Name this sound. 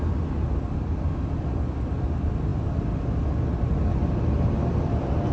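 traffic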